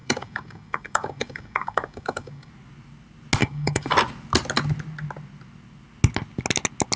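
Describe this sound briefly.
Typing on a computer keyboard: irregular runs of key clicks as a sentence is typed, with a few harder single strokes standing out.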